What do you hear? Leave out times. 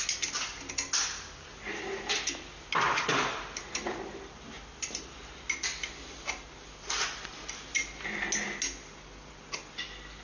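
Small metallic clicks and taps as steel cylinder head studs are turned into a Subaru EJ22 engine block with a hex key.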